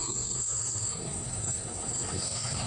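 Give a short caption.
Insects chirping steadily in grass.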